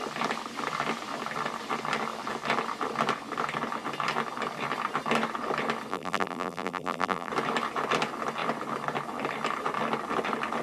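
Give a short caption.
Hand-cranked homemade wooden yarn winder turning: its wooden gear teeth mesh in a rapid run of clicks as yarn is wound onto the spindle.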